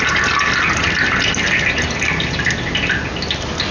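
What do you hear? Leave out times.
Automatic transmission fluid dripping and trickling from the transmission's valve body into a metal drain pan after the oil filter is pulled, with many small irregular drips.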